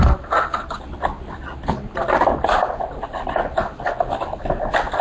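Foil-wrapped trading card packs crinkling and rustling in short, irregular bursts as they are handled and stacked, with a dull thump right at the start.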